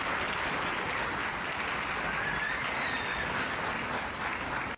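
Large audience applauding: the steady patter of many hands clapping at once.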